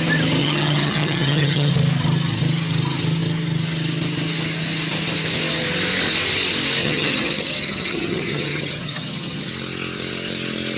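An engine running steadily, its tone changing about halfway through.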